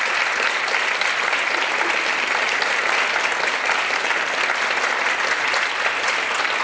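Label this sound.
applause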